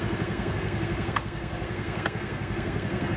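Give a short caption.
Honda Vario 110 scooter's single-cylinder four-stroke engine idling steadily with its lights switched on, running on a newly fitted regulator rectifier.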